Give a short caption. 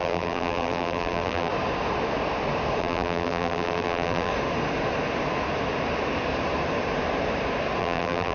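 Airbus A321 jet engines at taxi thrust, a steady loud rumble.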